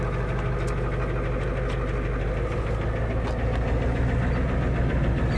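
Ford F-250 diesel engine idling steadily with a knocking diesel clatter while it warms up. It is a tired diesel, just brought back to life after a year unstarted, now running evenly.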